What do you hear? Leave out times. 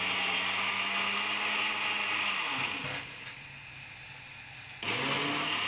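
Electric countertop blender blending a milkshake, its motor whining steadily at full speed.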